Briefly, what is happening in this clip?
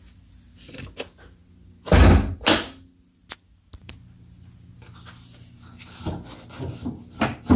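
Hood release of a Kia Sorento.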